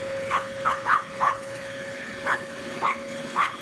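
Dog barking, about seven short barks at uneven spacing, over the steady hum of a vacuum cleaner running.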